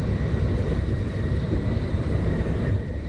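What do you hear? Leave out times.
Inside the cabin of a 700 series Shinkansen running at speed: a steady, loud low rumble from the running gear and track.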